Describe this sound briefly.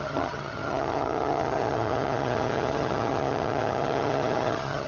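Tatra 8x8 truck's air-cooled diesel engine working hard under load as the truck pushes through deep mud.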